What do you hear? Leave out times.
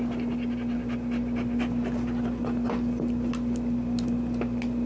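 A Pembroke Welsh Corgi puppy panting and gnawing a chew bone on carpet.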